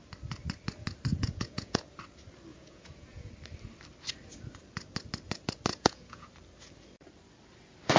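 Utensil stirring flour into a wet dough in a plastic bowl: a run of quick clicks and scrapes against the bowl, then a brief louder rustle near the end.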